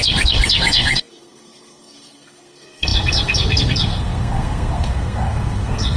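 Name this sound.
bird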